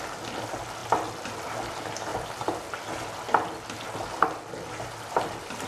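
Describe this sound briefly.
A spatula stirring bottle gourd and tomato stew in a sizzling pan.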